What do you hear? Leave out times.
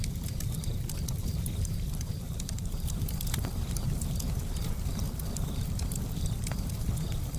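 Fire crackling: a steady low rumble with many scattered, irregular sharp pops and snaps.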